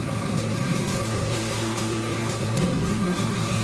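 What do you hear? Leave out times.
Wood chipper's engine running steadily, a low even drone with a fainter higher whine that wavers now and then.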